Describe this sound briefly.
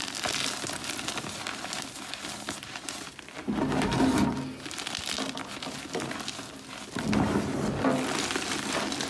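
Blocks of Ader gym chalk, hardened from sitting unwrapped for seven days, crushed and crumbled by hand: crisp crunching and crackling in irregular bursts with short pauses between.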